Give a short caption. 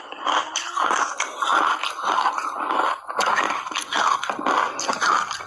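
Ice coated in matcha powder being bitten and chewed close to a clip-on microphone.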